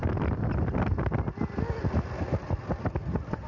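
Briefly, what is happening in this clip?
Motorcycle running at low speed along a rough dirt track, with wind on the microphone.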